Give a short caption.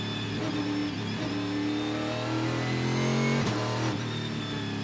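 Panoz Esperante GTR-1's 6-litre V8 race engine heard from inside the cockpit, pulling hard with its pitch climbing and breaking off at several quick upshifts.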